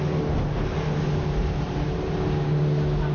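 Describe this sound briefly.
Motorboat engine running steadily at speed, with a constant rush of wind and water.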